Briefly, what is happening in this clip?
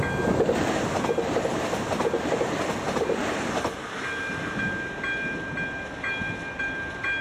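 Level-crossing warning bell ringing in a steady repeating rhythm.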